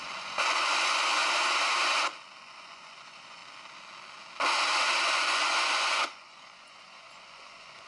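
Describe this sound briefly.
President Harry II CB radio hissing with its squelch off at full volume and no antenna connected: the receiver's own noise.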